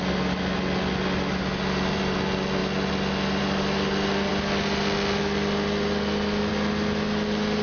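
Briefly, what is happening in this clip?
Light aircraft engine and propeller running at high power, heard from on board.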